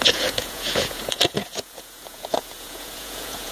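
Handling noise of a phone being set down: a few sharp knocks and rustles against a surface, the loudest about one and a half seconds in, then only faint room noise.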